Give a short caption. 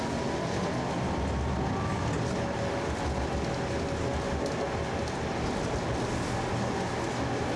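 Electric rail car running, heard from inside the passenger cabin: a steady heavy rumble.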